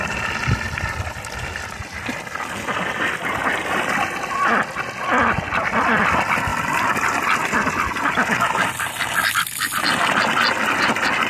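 Ducks quacking over and over in a flock, with many short calls overlapping.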